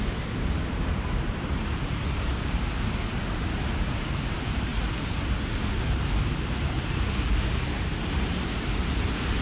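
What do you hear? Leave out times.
Steady rainy city-street noise: the hiss of rain and traffic on wet roads, with a low rumble.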